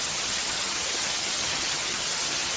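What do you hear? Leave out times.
Loud, steady hiss of static or white noise, brightest in the highs and unchanging throughout.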